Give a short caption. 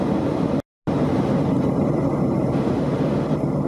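Steady cabin noise inside a Boeing 757 in flight: the hum of its two Rolls-Royce RB211 engines and the rush of air along the fuselage.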